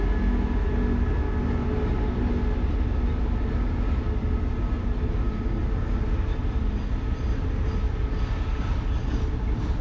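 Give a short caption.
SRT CSR diesel locomotive 5113 passes at the head of a long container freight train.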